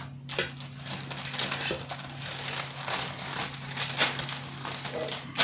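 Baking paper crinkling under a cake as it is turned, mixed with a knife scraping chocolate frosting onto the cake's side: a continuous run of scratchy, crackly strokes with a louder crackle near the end.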